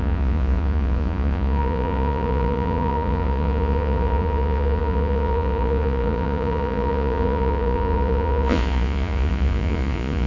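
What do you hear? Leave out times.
Chiba Urban Monorail 1000 Series suspended monorail car standing at a platform with a steady low hum.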